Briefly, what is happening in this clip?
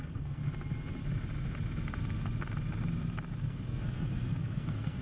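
Unimog 404 fire truck's petrol six-cylinder engine running under way, heard from inside the cab.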